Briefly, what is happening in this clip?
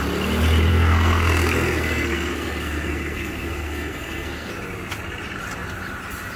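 A motor vehicle passing close by.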